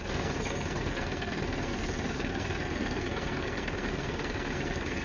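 Tractor diesel engine running steadily, driving a long flat belt from its rear pulley to a sugarcane crusher.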